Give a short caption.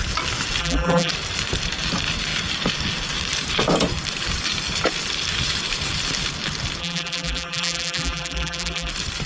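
Sausages sizzling in a frying pan on a two-burner camp stove, a steady dense hiss.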